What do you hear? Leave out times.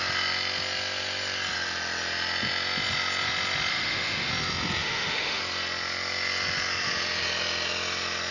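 Backpack brush cutter's small engine running steadily, its pitch wavering a little as the blade works through tall grass.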